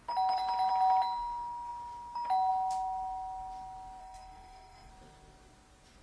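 Apartment doorbell rung twice, about two seconds apart. Each ring strikes two tones, the first with a rapid rattle for about a second, and the second rings out slowly for several seconds.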